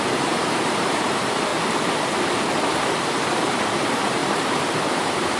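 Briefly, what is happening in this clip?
Waterfall: a steady, even rushing of falling water that does not change in level.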